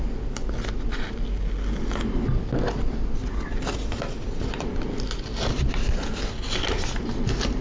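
Paper and washi tape being handled: scattered short rustles and crinkles as the tape is peeled off and a paper drawing is lifted away from a piece of milk carton.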